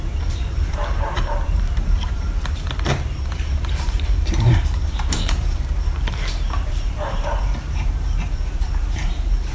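Scattered light clicks and taps from hands handling a drill bit and wooden parts, over a low steady hum.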